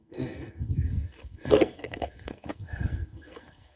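A man breathing hard with exertion while scrambling over granite: irregular heavy breaths mixed with rubbing and bumping of the phone against hand and rock.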